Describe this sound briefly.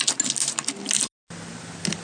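Hands squeezing, stretching and poking slime, making sharp sticky pops and clicks.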